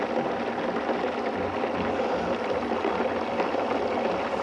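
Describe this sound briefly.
Vitamix blender running steadily at low speed, churning bananas in water, with a steady motor tone under the churning and a few faint clicks, while the tamper is pushed down into the jar to break up the vortex.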